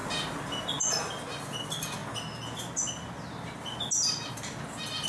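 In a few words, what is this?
siskin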